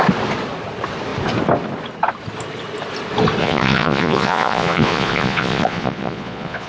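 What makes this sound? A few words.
water splashing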